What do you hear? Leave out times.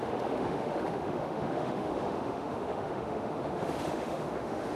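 Steady wash of sea waves against a rocky shore.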